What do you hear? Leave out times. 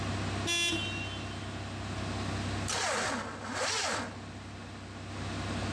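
Steady low engine hum.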